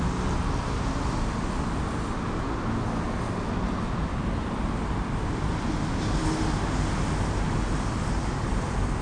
Soundscapes > Urban
Heavy city traffic during rush hour. This is not recorded from a steady spot. It is recorded while I am walking through the traffic for about 2 kilometers. At first on a big avenue and then on a kind of a smaller street that leads to the metro station. My footsteps are NOT heard. What is hears is just the traffic with occasional cars, trucks, motorcycles passing by. Also, while walking I am passing through points that a sound is coming out from a radio, or a bit of small talk is heard.